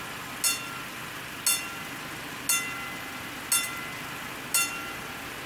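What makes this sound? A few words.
crossing bell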